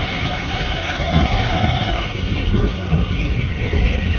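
Electric motor and geared drivetrain of a Traxxas TRX-4 RC rock crawler whining as it climbs. The whine holds for about two and a half seconds, bending slightly in pitch with the throttle, then fades and comes back briefly near the end, over a low rumble.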